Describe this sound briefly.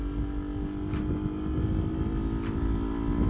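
A Yamaha R15 v2's single-cylinder engine pulling as the bike climbs, heard from on board with wind rushing over the microphone. The engine note rises slowly and steadily.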